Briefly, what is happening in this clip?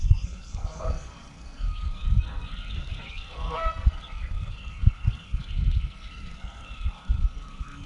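Birds calling: small birds chirping throughout.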